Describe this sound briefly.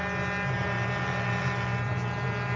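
Satan's Calliope, a fire-breathing calliope art car, sounding loud held chords on its pipes, played from a keytar, with the chords shifting a few times.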